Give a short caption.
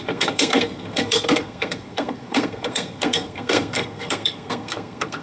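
Star-wheel adjuster of a 2001 Toyota Corolla rear drum brake being turned with a screwdriver, its teeth clicking in quick irregular runs with short pauses. The self-adjuster is being backed off to retract the brake shoes.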